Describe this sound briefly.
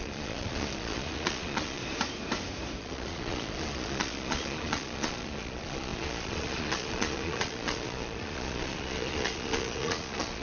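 An R160A-1 subway train pulls into an elevated station. Its wheels rumble and clatter in rapid clicks over the rail joints.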